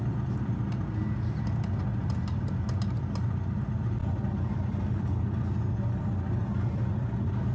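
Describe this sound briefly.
Electric go-kart driving on the track, heard from the driver's seat: a steady, loud low rumble of the moving kart.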